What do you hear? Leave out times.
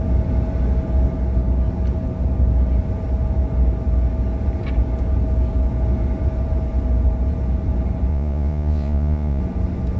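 Cabin noise inside a Bombardier CRJ900 taxiing: its rear-mounted GE CF34 turbofans at low taxi power give a steady low rumble with a steady whine over it.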